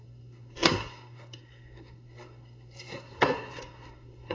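Steel screwdriver tip clicking and scraping against the plastic plunger of a pump sprayer as it prises the O-ring off. There are a few sharp clicks: one about a second in, a quick pair a little after three seconds, and one more near the end.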